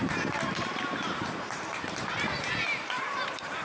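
High-pitched children's voices calling and shouting across an outdoor football pitch, with a few sharp knocks scattered through.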